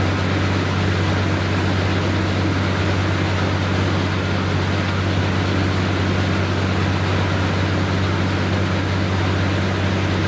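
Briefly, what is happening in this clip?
Truck-mounted borewell drilling rig running while drilling, its diesel engine and ELGi air compressor giving a loud, steady low drone with an even rushing noise over it.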